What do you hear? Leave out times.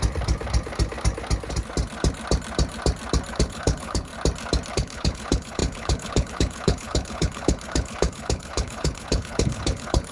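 Early-1940s Bradford 3 hp enclosed-crank horizontal petrol stationary engine running steadily at around 400 rpm under its throttle governor.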